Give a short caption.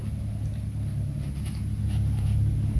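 A steady low background rumble with a few faint clicks.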